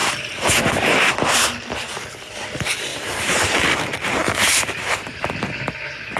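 Handling noise of a tablet being moved around and over a tornado toy: irregular rubbing and rustling, with a sharp knock about six seconds in.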